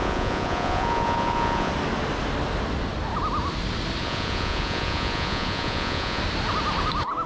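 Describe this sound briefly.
Steady rushing outdoor noise of the creek-side walk.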